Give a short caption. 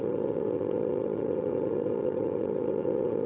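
Hot air reflow gun's blower running at a steady pitch, a constant hum with air rush, while blowing hot air onto a surface-mount transistor to melt its solder for removal.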